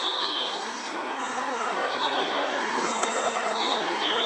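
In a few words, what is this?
bird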